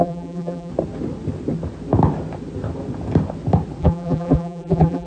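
A spoon stirring chopped fruit and cream in a plastic container, giving irregular soft knocks and thuds against the container.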